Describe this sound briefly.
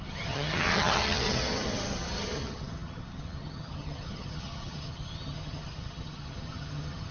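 A motor passing by.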